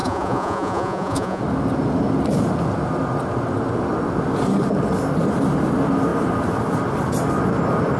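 Airbus A321neo's Pratt & Whitney PW1100G geared turbofans heard from the ground as a steady, deep rumble while the jet climbs away after takeoff. One sharp knock sounds about two and a half seconds in.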